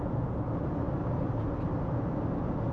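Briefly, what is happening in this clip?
Steady in-flight cabin noise of a Boeing 787-9 airliner, heard from a window seat: a constant rush of engine and airflow noise over a low hum, holding level throughout.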